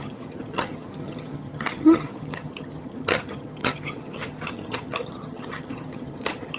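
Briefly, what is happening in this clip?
Close-miked chewing of a mouthful of kimbap and kimchi: wet mouth smacks and many small scattered clicks, with a few louder smacks now and then.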